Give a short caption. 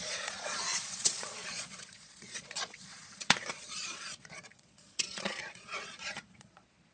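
Spiced snail curry hissing in a metal wok just after water has been poured onto the hot fried masala.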